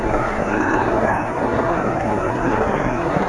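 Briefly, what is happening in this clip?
Steady rushing noise of wind on the microphone and river water.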